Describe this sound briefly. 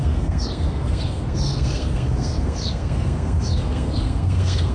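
Songbirds chirping in many short, high calls, with a steady low rumble underneath.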